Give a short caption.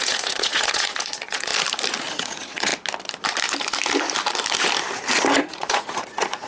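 Candy bar wrapper crinkling and tearing as a Hershey's Take 5 bar is unwrapped by hand.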